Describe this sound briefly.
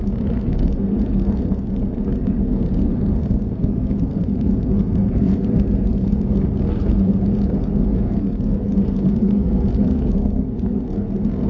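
Wind and road noise on a bicycle-mounted action camera riding in a road-race bunch: a loud, steady rumble with a constant hum under it.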